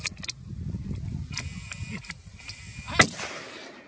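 One loud hunting-rifle shot about three seconds in, with a short echo after it. A few fainter sharp cracks come before it over a low rumbling noise.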